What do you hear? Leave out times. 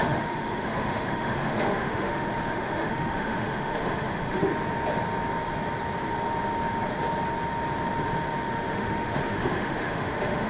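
Meitetsu 1700 series electric train with a Toshiba IGBT VVVF inverter, running at a steady speed. A steady high whine sits over the wheel and track rumble, with scattered rail-joint clicks.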